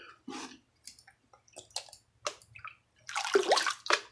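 Plastic gold pan being dipped into a tub of muddy water: short sloshes and drips, with a larger splash about three and a half seconds in.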